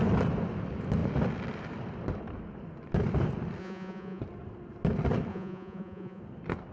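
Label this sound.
fireworks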